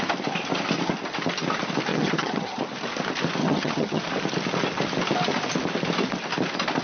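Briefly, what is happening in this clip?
Hailstones pelting a stone-paved terrace and a swimming pool in a heavy hailstorm: a loud, dense, continuous rattle of countless tiny impacts that does not let up.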